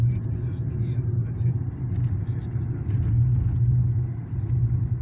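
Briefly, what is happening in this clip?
Steady low road drone of a car heard from inside the cabin while driving: engine and tyre noise at an even level.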